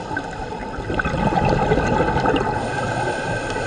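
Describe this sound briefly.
Underwater sound of a scuba diver breathing.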